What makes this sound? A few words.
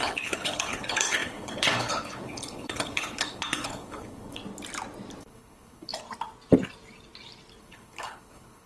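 spoon stirring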